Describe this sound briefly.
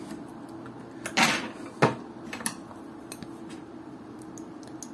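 Small handling clicks as a metal watch case is turned in the fingers.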